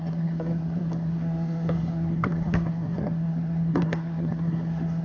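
Scattered light plastic clicks and knocks as a 2021 Lincoln Nautilus taillight assembly is handled and pressed back into its pocket on the body, over a steady low hum.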